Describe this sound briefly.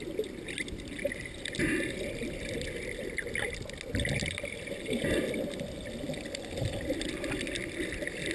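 Muffled underwater water noise picked up by a submerged camera: a continuous gurgling wash of moving sea water with scattered small clicks.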